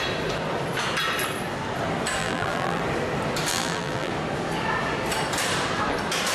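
Metallic clanks and knocks of gym equipment, a few scattered sharp hits, over a steady rush of noise from a body-worn microphone moving with the wearer.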